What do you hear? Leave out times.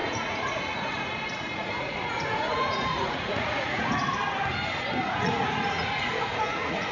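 A basketball bouncing on a hardwood gym floor during play, with chatter from the crowd in the stands, in a large echoing gymnasium.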